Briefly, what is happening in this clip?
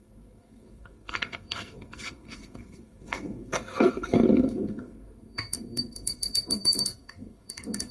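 Knocks and light clatter of things being handled on a tabletop.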